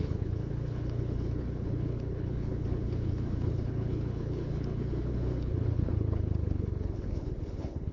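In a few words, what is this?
motorcycle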